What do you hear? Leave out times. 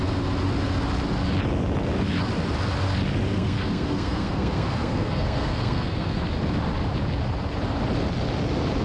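Heavy wind blast on the microphone from a Bajaj Pulsar NS200 ridden at high speed, with the bike's single-cylinder engine droning steadily underneath.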